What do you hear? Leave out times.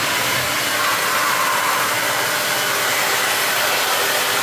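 Handheld electric blower running flat out, blasting crumbled plaster and dust off timber roof beams, a steady rushing whine.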